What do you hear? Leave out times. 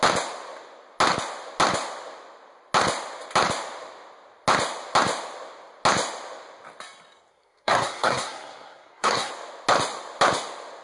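Gunfire.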